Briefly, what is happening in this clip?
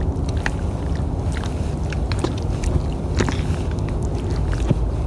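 Baffin rubber boots squelching in soft, wet mud.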